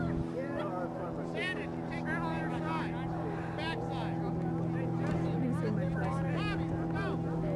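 A steady motor-like hum runs throughout, with distant shouting voices of players and spectators calling out over it at intervals.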